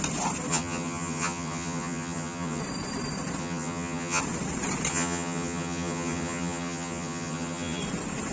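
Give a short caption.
Street-stall wok cooking over a gas burner: a steady roar of flame and sizzling gravy, with sharp metallic clacks of a steel ladle striking the wok now and then.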